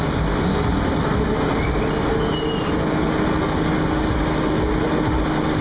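Loud, steady rumble of a giant swinging-arm funfair thrill ride running, its gondola swinging high on the long arm, with a faint steady machine hum underneath.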